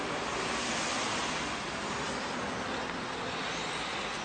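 Street traffic: a car passing, its tyre and engine noise swelling and then fading.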